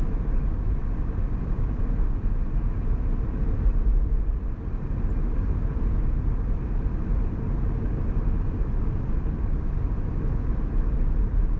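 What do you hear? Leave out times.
A car driving.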